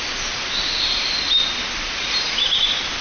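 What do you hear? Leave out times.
Woodland birdsong: several songbirds singing and calling, with many short high chirps, rapid trills and whistles overlapping throughout, over a faint steady hiss.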